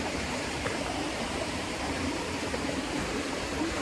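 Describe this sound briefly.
Steady rush of a mountain torrent spilling over small waterfalls into rock pools.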